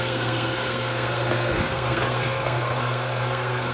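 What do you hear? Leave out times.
Bissell Helix vacuum running steadily with its crevice tool on carpet, a constant motor whine under many crunching clicks and rattles as nut shells, grit and small beads are sucked up the hose.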